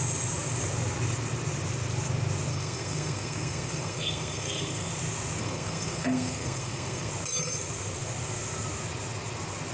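Rounds of papdi dough sizzling steadily as they deep-fry in oil in an iron kadai over a medium flame. About seven and a half seconds in, the frying spoon knocks sharply against the pan.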